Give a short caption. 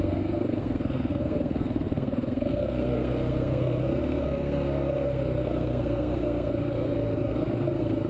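Honda XR400 dirt bike's single-cylinder four-stroke engine running loud and close while riding, its revs rising and falling with the throttle without a break.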